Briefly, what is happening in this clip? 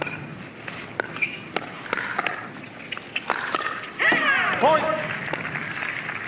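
Pickleball rally: paddles striking the hard plastic ball in a run of sharp pops at irregular spacing.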